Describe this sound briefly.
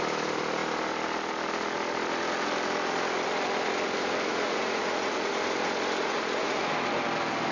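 Onboard sound of a vehicle driving a paved forest road: the engine note rises and falls with speed over steady wind and road noise.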